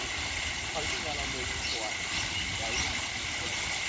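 Steady splashing of a pond fountain's vertical water jet falling back onto the water surface. Faint voices talk in the background, and a steady high-pitched hum runs throughout.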